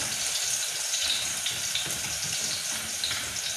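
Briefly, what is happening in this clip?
Chopped onions frying in oil in a stainless steel pot: a steady sizzle with small crackles, and a wooden spoon scraping and tapping against the pot as they are stirred.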